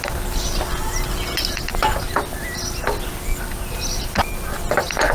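Scattered sharp clicks and small knocks of hands handling gear, with one louder click about four seconds in.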